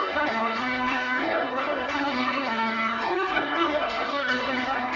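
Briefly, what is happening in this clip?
Front six (lightest) church bells of a ring being rung full circle, struck in steady sequence with each row stepping down the scale, heard loud from inside the bell chamber.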